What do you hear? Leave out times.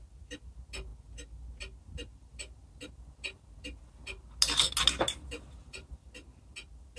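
A clock ticking steadily and quickly, with a few clinks and knocks of metal parts being handled in a mainspring winder.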